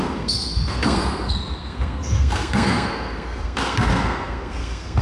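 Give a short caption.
Squash rally.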